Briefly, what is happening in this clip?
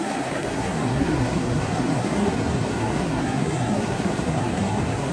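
Heavy ocean surf breaking on a sandy beach: a continuous rush of waves.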